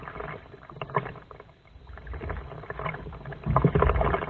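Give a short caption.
Kayak paddling.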